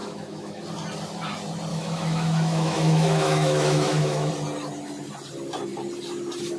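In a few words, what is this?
rooster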